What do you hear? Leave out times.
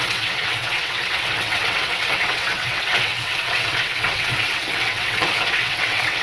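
Meat frying in oil in a frying pan: a steady sizzle with scattered small crackles.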